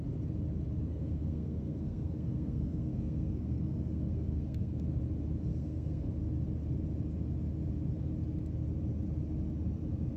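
Steady engine drone and rumble of a jet airliner climbing after takeoff, heard inside the cabin from a window seat by the wing.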